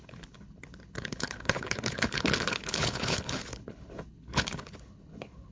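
Clear plastic bag crinkling and rustling as it is pulled open and handled, loudest in the middle, with a single sharp tap about three-quarters of the way through.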